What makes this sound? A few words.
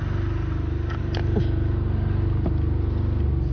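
engine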